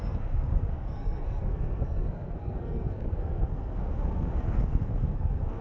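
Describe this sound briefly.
Steady rush of wind buffeting the microphone of a camera on a hang glider in flight, with a low, rumbling roar from the airflow.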